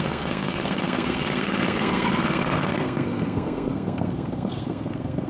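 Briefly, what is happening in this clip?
A motor vehicle's engine passing close by, with a rapid pulsing running.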